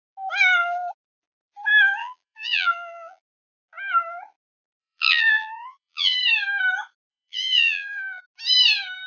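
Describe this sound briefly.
Cat meowing over and over.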